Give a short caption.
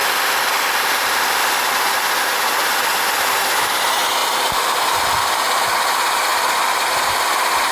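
Wells-Index vertical milling machine running with an end mill cutting a slot in steel: a steady cutting noise over a constant machine tone.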